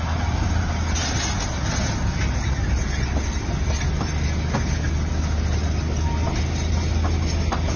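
Narrow-gauge Darjeeling Himalayan Railway toy train passing slowly at close range: a steady low engine drone with occasional clicks from the coaches' wheels on the rails.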